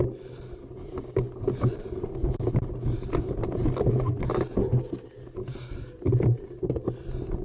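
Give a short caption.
Mountain bike ridden hard over a rough, rocky trail: a steady rolling drone with frequent sharp knocks and rattles as the bike hits bumps.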